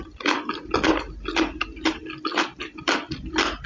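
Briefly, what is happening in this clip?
Close-miked eating sounds: a person chewing rice and saucy chicken with wet mouth and lip smacks, while her fingers squish in the sauced rice.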